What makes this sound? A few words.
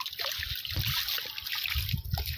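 splashing water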